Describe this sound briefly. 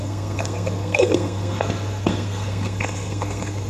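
Close-up mouth sounds of a person chewing food, with scattered short clicks and smacks, over a steady low hum.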